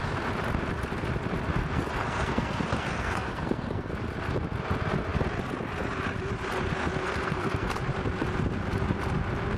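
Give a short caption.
Bicycle tyres rolling on a paved cycle path with a steady hum, mixed with wind noise on the microphone and car traffic on the road alongside.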